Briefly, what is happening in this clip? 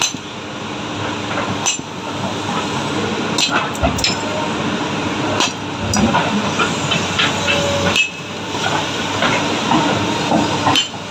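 Sledgehammer blows striking stone as boulders are split by hand.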